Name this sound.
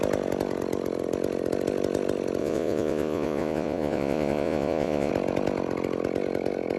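chainsaw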